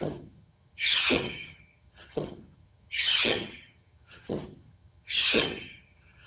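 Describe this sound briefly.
A man breathing hard in a steady rhythm through push-up jacks.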